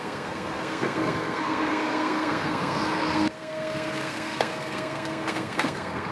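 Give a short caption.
Sany SY260 hydraulic excavator running while it digs and dumps dredged mud.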